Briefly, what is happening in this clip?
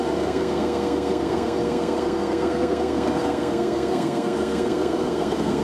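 Engine of an SCL 1000 compact loader running steadily at a constant speed as the machine drives over dirt, with a steady, even whine over the engine noise.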